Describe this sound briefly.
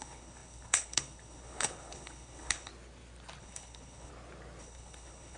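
Irregular light clicks and taps of a hobby knife and fingertips trimming and pressing vinyl decal on the hard shell of an AFX FX-41DS motorcycle helmet, over a faint steady low hum.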